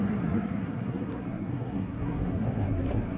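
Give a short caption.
Noisy air-cooled Deutz F4L912 diesel of an Otokar M-2000 minibus running under way, heard from inside the cabin, its pitch rising and falling with the revs several times.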